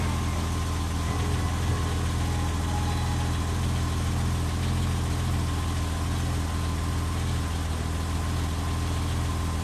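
BMW E30 325i's 2.5-litre straight-six engine idling steadily.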